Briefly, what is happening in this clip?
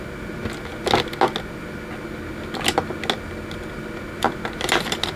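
Light, sharp clicks and taps in four short clusters, a few clicks to each, over a steady faint hum.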